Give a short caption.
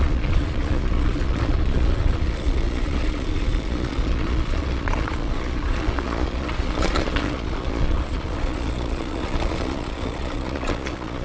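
Mountain bike rolling along a dirt trail: steady tyre noise with a low hum, and wind buffeting the microphone.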